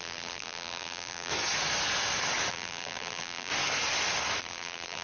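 Thattu vadai (flat rice-flour discs) deep-frying in hot oil in a kadai: a steady sizzle, with a single click about half a second in, and a slight drop in level near the end.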